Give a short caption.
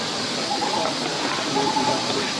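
Forest ambience.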